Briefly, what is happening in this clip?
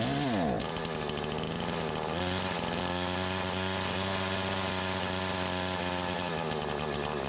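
Bilt Hard TNA-0006 58cc two-stroke chainsaw engine running on its first startup.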